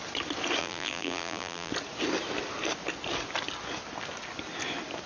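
Close-miked chewing of crisp, juicy bilimbi (belimbing wuluh) fruit, a run of short wet crunches and mouth clicks. Near the end there is a louder, noisier stretch.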